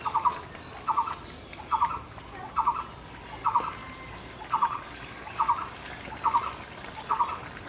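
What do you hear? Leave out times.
A bird calling: a few drawn-out, arched calls.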